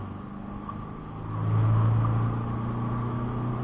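Isuzu D-Max V-Cross's 3.0-litre four-cylinder turbo diesel pulling under hard acceleration in third gear, heard from inside the cab. It is a steady drone that grows louder about one and a half seconds in and climbs slightly in pitch near the end.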